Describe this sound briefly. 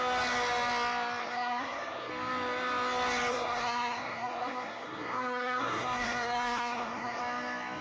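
Stunt car spinning continuous donut burnouts, the engine held at high revs against spinning, smoking tyres in one steady sustained note.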